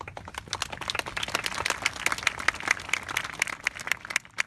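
Small audience clapping, with some close, sharp individual claps over the rest. The applause builds over the first two seconds, then thins out and stops near the end.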